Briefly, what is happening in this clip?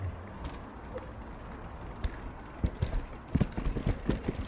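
Ibis Mojo HD3 mountain bike riding down a dirt trail, heard from a chest mount.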